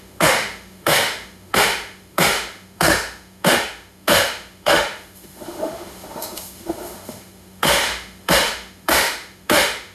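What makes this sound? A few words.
cake pan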